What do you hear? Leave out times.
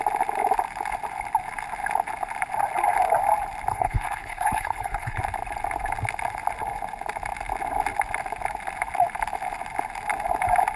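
Underwater ambience heard through a GoPro's sealed waterproof housing: a steady, muffled water hiss with many scattered clicks and a few low knocks.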